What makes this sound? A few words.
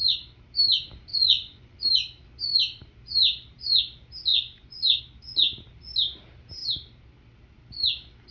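chick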